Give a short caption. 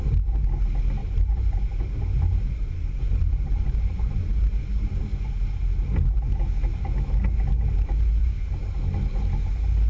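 Small boat under way: the outboard motor runs steadily under a low rumble of wind on the microphone and water rushing past the hull.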